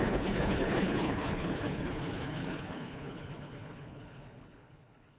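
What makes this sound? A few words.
ambient noise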